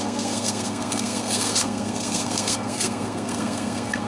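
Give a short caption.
Light scrapes and scattered small ticks of a blade and paper towel working old hide glue off an acoustic guitar's neck dovetail, over a steady low hum.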